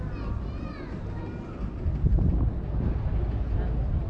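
Outdoor square ambience of people's voices, with a child's high-pitched calls in the first second or two and a low rumble from about two seconds in.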